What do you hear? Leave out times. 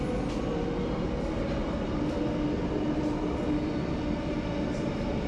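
Singapore MRT train running through a tunnel, heard from inside the carriage.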